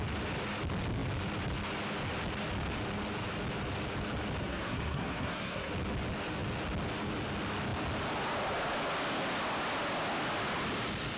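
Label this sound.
jet engine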